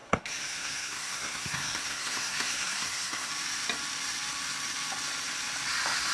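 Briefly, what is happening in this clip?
A VEX robot's flywheel ball shooter spins up with a rushing whoosh and a slowly rising whine.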